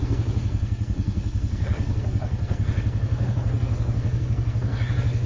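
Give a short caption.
Polaris Magnum ATV's single-cylinder four-stroke engine running steadily at low revs with an even pulse while the quad backs down a dirt hillside after a failed climb.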